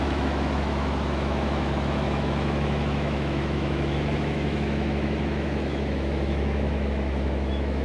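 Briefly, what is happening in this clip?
Mack semi-truck's diesel engine running steadily as the tractor unit pulls a loaded shipping-container trailer at low speed.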